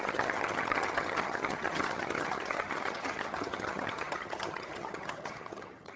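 Audience applauding, dense steady clapping that fades out near the end.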